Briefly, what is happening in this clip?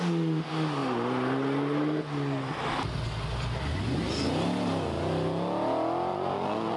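Cars accelerating hard one after another, engines revving up and dropping back through gear changes, the pitch climbing and falling again and again.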